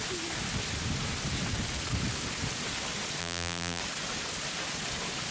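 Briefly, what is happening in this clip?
Hailstorm: hail and heavy rain pelting down, a dense, steady hiss.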